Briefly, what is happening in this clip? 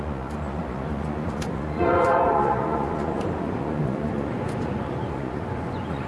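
EMD SD40-2 diesel locomotive approaching.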